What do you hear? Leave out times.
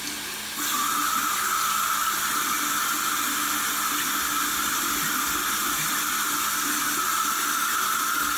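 Bathroom sink tap running.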